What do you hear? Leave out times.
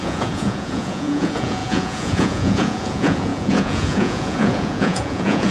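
Steam locomotive hauling a passenger train past at close range.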